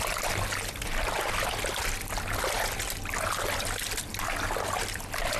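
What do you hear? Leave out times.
Raw chicken wings being mixed by hand in a watery marinade in a large metal basin.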